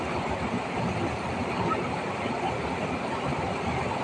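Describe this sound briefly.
A swollen, muddy river rushing over a rock ledge: a steady, loud rush of white water.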